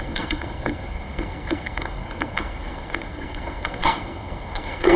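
Screwdriver turning small screws into the plastic housing of an MP10 point motor: faint scattered ticks and clicks, with a sharper click about four seconds in and a couple of louder ones near the end.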